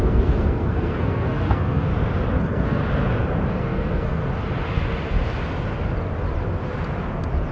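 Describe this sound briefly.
Boeing 787-8 jet engines running at taxi power, a steady hum, under heavy gusty wind buffeting on the microphone.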